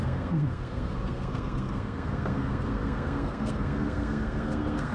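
Steady low rumble of road traffic and vehicle engines running nearby, with a brief voice sound about half a second in and a few faint clicks.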